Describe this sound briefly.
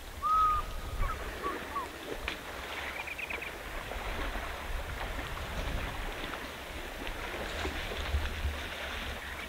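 Elephants wading and splashing in a shallow waterhole, a steady watery outdoor hiss with a low rumble beneath. Brief bird calls come over it.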